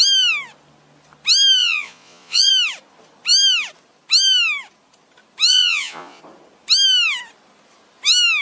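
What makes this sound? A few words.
cat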